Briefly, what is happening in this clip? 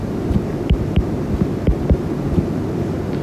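Stylus tapping and clicking on a tablet screen while handwriting, irregular short clicks often coming in pairs, over a low steady background hum.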